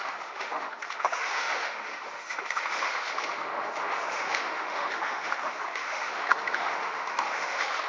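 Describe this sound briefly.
Steady rushing and splashing of churning tidal river water around a kayak, with a few sharp splashes or ticks now and then. The churn comes from a strong tidal eddy where a side river meets the main stream.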